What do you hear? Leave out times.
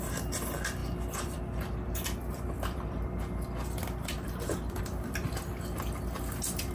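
Eating sounds.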